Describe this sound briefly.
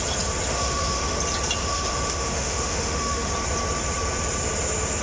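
Automatic transmission fluid streaming steadily out of a cooler line into a plastic container, pumped out by the transmission with the engine running during a fluid flush. A thin steady whine runs under the sound of the pouring fluid.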